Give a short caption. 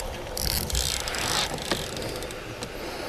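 Handling noise as a bass is brought aboard a kayak and gripped.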